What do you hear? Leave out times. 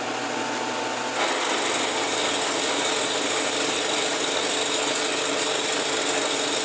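Benchtop milling machine running.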